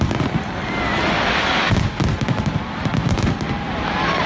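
Aerial firework shells bursting overhead in rapid volleys of sharp bangs: one volley at the start, another about two seconds in, and a third just after three seconds, over a steady background din.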